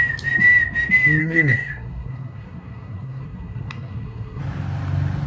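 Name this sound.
parrot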